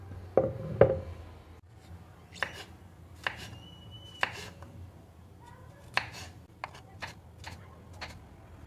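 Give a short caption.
Kitchen knife slicing fresh button mushrooms on a wooden cutting board: irregular sharp taps of the blade on the board.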